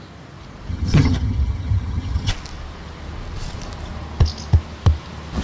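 Heavy footsteps of a rubber boot thudding on grass: one loud thud, a second a little over a second later, then three quicker thuds near the end.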